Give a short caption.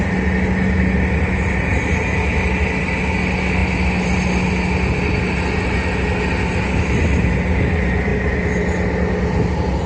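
Boat engine running steadily: a continuous low rumble with a steady hum.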